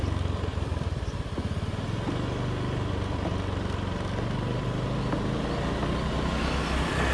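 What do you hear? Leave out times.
Honda automatic scooter riding along, its small engine running under a steady, uneven rumble of wind on the rider's camera.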